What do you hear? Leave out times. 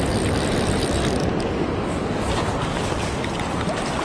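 River current rushing and lapping around the angler's legs, with wind rumbling on the microphone and a few brief sharp ticks.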